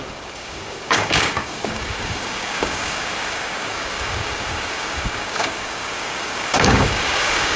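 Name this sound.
wind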